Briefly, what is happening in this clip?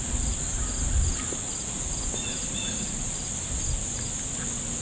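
Steady, high-pitched chorus of insects that does not let up, with a few short chirps over it and occasional low thumps and rustles.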